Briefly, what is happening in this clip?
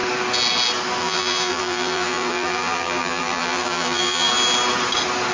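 Wood router running faintly with a steady high whine while routing half-blind dovetails in oak on a dovetail jig, with several short bursts of noise as the bit cuts into the wood.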